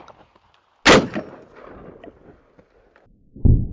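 12-gauge Benelli M4 shotgun firing 8-shot birdshot: a sharp crack shortly after the start, then a louder shot with a rolling echo about a second and a half later. Near the end a deep, low boom.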